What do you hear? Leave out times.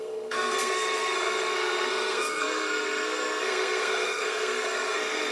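Small DVD-drive stepper motors of a mini CNC plotter whining as they move the pen carriage and paper bed to draw a letter.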